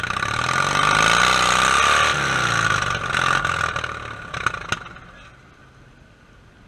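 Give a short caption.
Briggs & Stratton V-twin engine of a racing lawn tractor running hard, its pitch rising and falling as it is revved through the turns, with frequent sharp knocks and clatter from the tractor bouncing over the rough grass track.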